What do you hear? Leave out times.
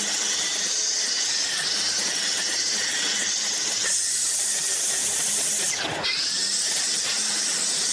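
String trimmer running steadily at speed, its spinning line cutting through long grass.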